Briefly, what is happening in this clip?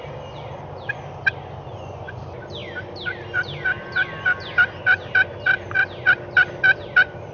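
Wild turkey calling.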